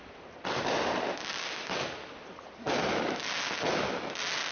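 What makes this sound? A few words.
fireworks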